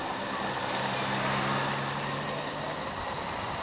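Race ambience under the broadcast: a steady motor-vehicle engine hum over a wash of outdoor noise, the hum fading a little under three seconds in.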